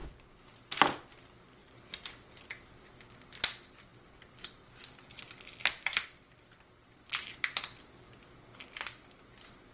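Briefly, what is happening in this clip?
Raw lobster tail shell cracking and crunching as a kitchen knife splits it and hands prise it open, with the paper beneath crinkling.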